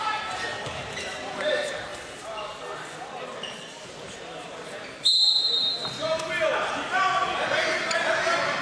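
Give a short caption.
Several people shouting from the sidelines in a large echoing gym during a wrestling bout, with occasional thuds of feet and bodies on the wrestling mat.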